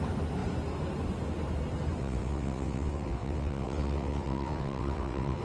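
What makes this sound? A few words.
race car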